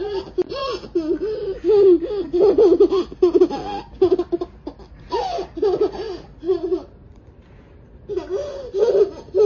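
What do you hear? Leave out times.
A young girl laughing in long, high-pitched fits of rapid bursts.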